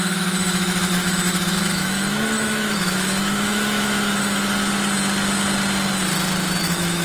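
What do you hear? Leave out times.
Drone's motors and propellers buzzing, heard from the camera on board: a steady hum whose pitch dips and swells several times as it manoeuvres, with brief rushes of wind on the microphone.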